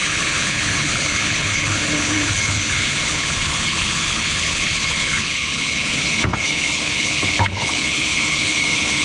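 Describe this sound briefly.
Sawmill band saw running and ripping a timber plank: a steady hiss with a high whine and a low hum.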